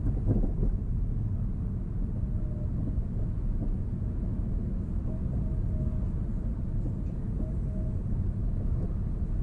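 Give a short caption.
Steady low rumble of a car driving, heard from inside the cabin: engine and tyre noise.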